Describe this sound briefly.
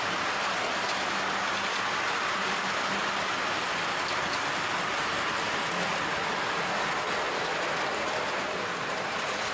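Model trains running on a layout: a steady rumble and whirr of small electric motors and wheels on the track.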